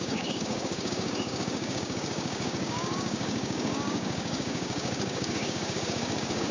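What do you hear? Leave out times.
Miniature 7½-inch gauge train running, its riding cars giving a steady, rapid rattle on the track.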